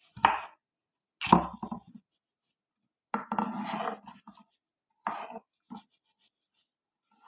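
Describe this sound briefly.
A whole fish being handled and rubbed with a salt-and-turmeric spice mix by gloved hands. Irregular wet slaps and rubbing.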